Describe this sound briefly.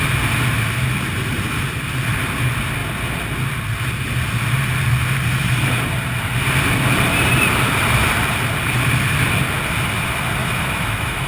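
Steady wind rushing over a helmet-mounted camera's microphone during parachute canopy flight, with slow swells in level and no distinct events.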